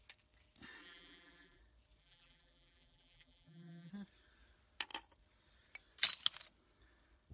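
Steel engine parts clinking as a removed crankshaft main bearing cap and shell are handled: scattered light clicks, then a loud cluster of ringing metallic clinks about six seconds in, and a dull knock near the end.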